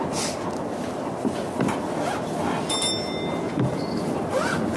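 Inside a commuter train carriage: a steady low background rumble with scattered sharp clicks and knocks, the loudest about five seconds in, and a short high tone about three seconds in.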